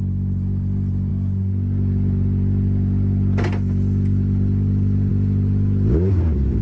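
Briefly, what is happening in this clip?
Citroën C3 rally car's turbocharged four-cylinder engine running at a steady idle, blipped sharply a few times.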